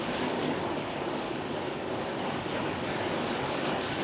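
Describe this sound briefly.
Passenger trains running over a steel truss bridge, one passing close alongside on the next track: a loud, steady rumble and clatter of wheels on rails, with sharp clicks now and then.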